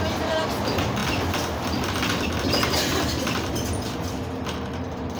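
Steady low rumble of a city bus on the move, heard from inside the passenger cabin, with indistinct voices mixed in.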